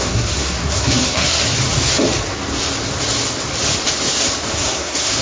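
A spatula stirring and scraping moringa leaves, garlic and dry chillies roasting in a steel pot, with occasional knocks against the pot, the sharpest near the middle, over a low steady hum.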